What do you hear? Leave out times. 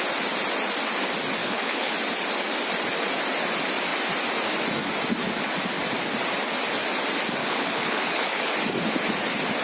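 Heavy rain falling hard in a steady, unbroken downpour.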